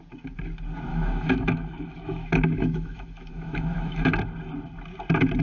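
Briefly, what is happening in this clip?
Single rowing shell being sculled: sharp clicks and knocks from the oars and rigging, over water rushing along the hull, the sound swelling and fading with each stroke.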